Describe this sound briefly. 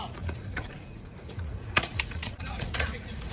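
BMX bike on a concrete skatepark ledge: its tyres and frame knock and clatter on the concrete as it hops and lands, a string of sharp, irregular knocks over a low steady hum.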